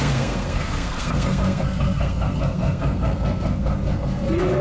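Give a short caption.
A trawler's Cummins 6BT diesel inboard running at low speed while the boat is maneuvered into a slip.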